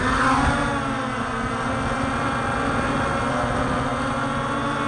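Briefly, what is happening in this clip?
Quadcopter drone's motors and propellers whining as it lifts off.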